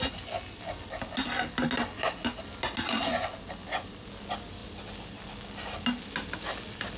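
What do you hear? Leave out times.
A cooking utensil scraping and tapping in a frying pan, irregularly, over faint sizzling, as a chijimi (Korean pancake) fries. The pancake is already quite burnt and won't turn over.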